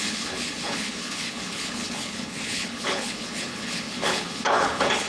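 Whiteboard duster rubbing across a whiteboard in repeated wiping strokes as writing is erased, with one sharp knock about four seconds in.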